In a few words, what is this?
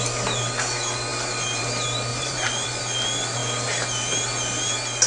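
juicer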